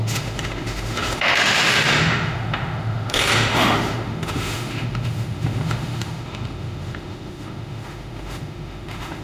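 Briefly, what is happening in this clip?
Paper dollar bill being folded and creased by hand: short bursts of crisp rustling and crinkling.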